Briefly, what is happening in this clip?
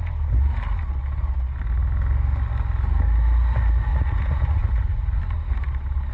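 Honda Rancher ATV running steadily along a rough dirt trail, heard from a camera on its front rack: a deep, constant rumble with frequent knocks and rattles from the bumps.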